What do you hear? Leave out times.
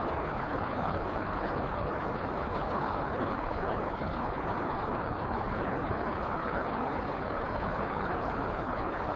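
Light aircraft's propeller engine running steadily in flight, mixed with heavy wind rush over an outside-mounted microphone. The noise holds level throughout.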